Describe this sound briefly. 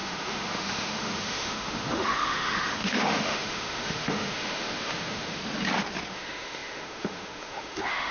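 Catfish sizzling in oil in a large wok, with a metal spatula scraping and knocking against the wok and tray now and then as pieces are lifted out.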